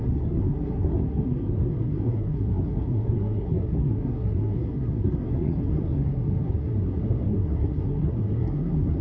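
Steady cabin noise of a jet airliner in flight, heard from a window seat over the wing: the constant rush of the turbofan engines and airflow, with a steady hum underneath.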